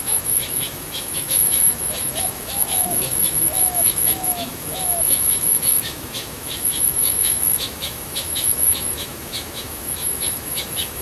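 Insects calling: a steady high drone with short chirps repeating a few times a second, and a few short low calls about two and a half to four and a half seconds in.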